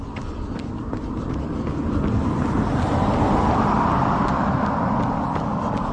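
A passing car, its engine and tyre noise swelling to a peak about halfway through and then fading, over a runner's steady footfalls at about two and a half steps a second.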